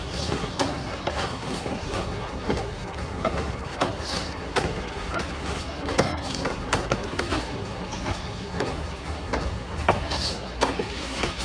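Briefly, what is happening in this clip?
Steam locomotive and wooden-bodied passenger coaches rolling slowly past across a steel truss railroad bridge, the wheels clattering over the rail joints in a steady run of sharp irregular clicks and knocks over a low rumble.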